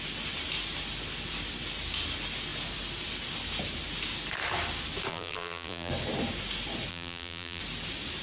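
Stovetop pressure cooker hissing steadily as steam escapes through its valve under pressure. A few sharp clattering knocks come about four and a half seconds in.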